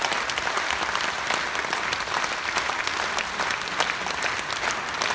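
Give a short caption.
A theatre audience applauding steadily, with sharp individual claps from people close by standing out from the massed clapping.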